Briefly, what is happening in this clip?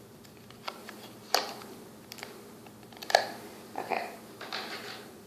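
Fingernails picking at and peeling the tape on a small cosmetics box while handling the packaging: scattered sharp clicks and crackles.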